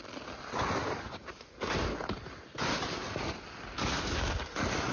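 Footsteps crunching through snow at a walking pace, about one step a second.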